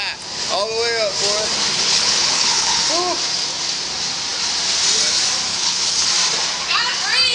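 Riders' voices: a drawn-out exclamation about a second in, a short call around three seconds, and a run of rising, laughter-like calls near the end, over a steady hiss.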